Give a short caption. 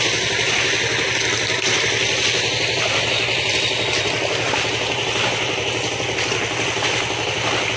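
Steady drone of an engine running evenly, with a few faint clicks scattered through it.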